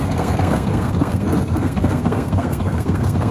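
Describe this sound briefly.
Jaw rock crusher running and crushing rock: a steady low drone with a constant rattle of knocks and cracks from the stone in the jaws.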